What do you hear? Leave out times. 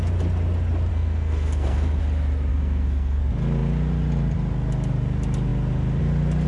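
Off-road vehicle engine running while being ridden.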